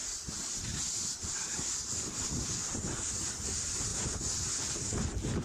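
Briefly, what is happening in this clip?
Kayak hull sliding at speed down a snowy slope: a steady scraping hiss over a low, uneven rumble of bumps, with wind on the microphone.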